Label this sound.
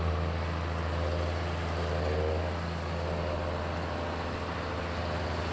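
tractor engine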